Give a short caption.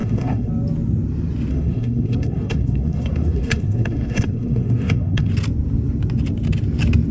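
Hoof knife paring a horse's hoof sole: a long run of short, irregular scraping strokes over a steady low rumble.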